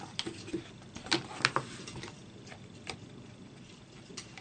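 Open wood fire crackling quietly: a few sharp, irregular snaps and pops over a soft hiss.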